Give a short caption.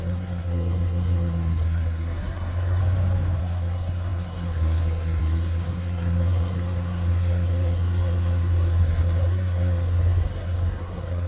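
Komatsu PC210 hydraulic excavator's diesel engine running under load as it swings and digs sand, a steady low drone with a thin, steady higher tone above it, swelling and easing in loudness as the work goes on.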